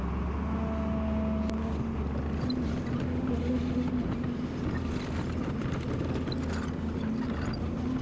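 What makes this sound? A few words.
excavator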